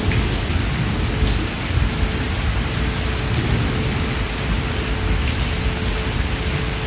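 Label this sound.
rain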